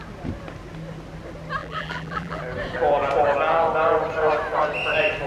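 People talking close to the microphone, louder from about three seconds in, over a faint steady low hum.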